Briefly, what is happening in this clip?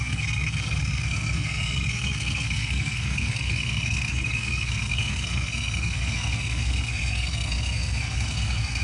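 Engine with heads, cam, intake and a ProCharger D1X supercharger on an 8-rib belt, idling steadily.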